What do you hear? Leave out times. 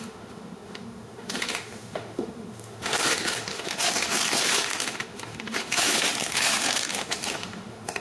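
Thin clear polyethylene (LDPE) plastic bag crinkling as hands unwrap a plastic toy figure from it. The crinkling comes in four long spells with short pauses between.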